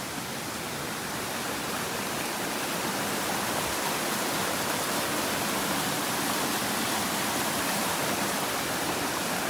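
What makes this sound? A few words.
stream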